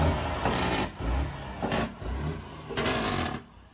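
A motor vehicle's engine revving, with a heavy low rumble and about three louder surges; the sound cuts off suddenly near the end.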